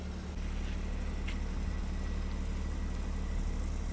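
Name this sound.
engine hum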